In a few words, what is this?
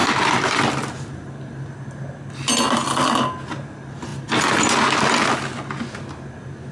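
rattling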